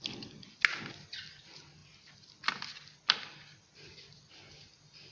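Raw fish steaks being rubbed together by hand to coat them in a dry spice mix, giving soft wet squishing with three sharper smacks in the first few seconds.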